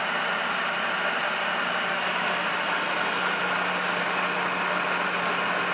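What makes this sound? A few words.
blender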